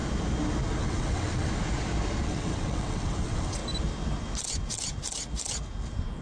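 A steady low rumble, with a quick burst of four camera-shutter clicks about a third of a second apart about four and a half seconds in.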